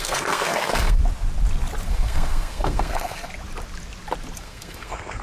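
Canoe paddle strokes splashing and swirling in lake water, with a low rumble at its loudest in the middle and scattered light knocks.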